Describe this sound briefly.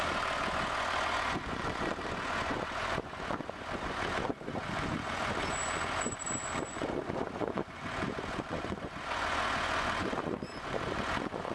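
2004 New Holland TS115A tractor's diesel engine running, a steady low engine note with stretches of rougher, louder noise over it.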